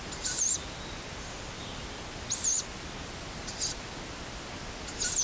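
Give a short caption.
Tawny owl chick giving short, high-pitched begging calls.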